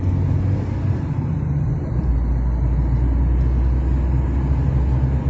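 Car engine and tyre noise heard from inside the cabin while driving: a steady low rumble that grows stronger and deeper about two seconds in.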